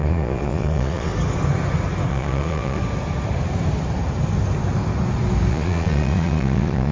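Jet engine noise from a Boeing 777-300ER's GE90 engines just past overhead on final approach: a steady low rumble.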